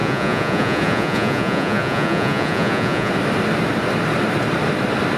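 Boeing 747-400 flight deck noise in descent on approach: a steady rushing of air over the cockpit with the engines running, even and unbroken.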